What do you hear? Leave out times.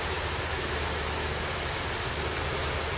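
Steady hum and whoosh of electric fans running in the room.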